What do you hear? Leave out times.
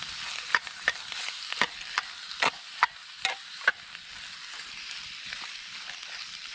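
Spam pot pie filling sizzling in a cast iron Dutch oven as it is stirred, with a spatula scraping and knocking against the pot at irregular moments.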